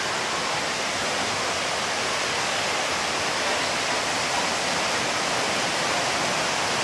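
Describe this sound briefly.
Waterfall and a fast stream rushing over boulders: a steady, even wash of falling and tumbling water.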